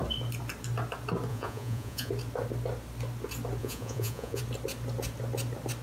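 A pump-spray bottle of rose water spritzing over and over into an open mouth: many short sprays, about two or three a second, over a faint steady low hum.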